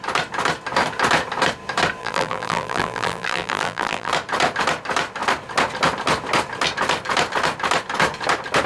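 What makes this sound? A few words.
power hammer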